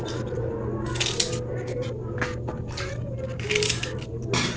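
Kitchen food-preparation handling: scattered short clicks and brief scraping or squishing noises as food is worked by hand and with a utensil in a basin, over a steady low hum.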